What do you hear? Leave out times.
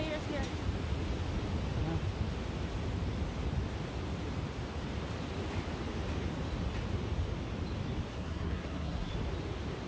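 Steady rushing of a mountain river below a suspension bridge, a constant roar of water with no pauses.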